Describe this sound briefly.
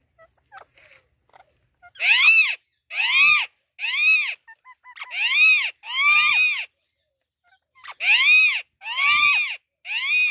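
Indian ringneck parakeet calling.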